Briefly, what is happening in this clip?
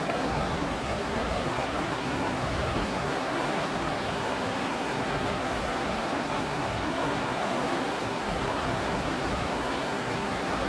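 River Tay whitewater rapids, a steady, loud rush of fast water tumbling over rocks.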